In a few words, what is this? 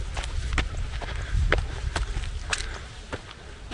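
footsteps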